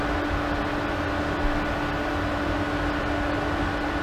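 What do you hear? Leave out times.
1.5-horsepower variable-speed pool pump running at its maximum speed of 3,450 RPM: a steady hum with a constant tone over it.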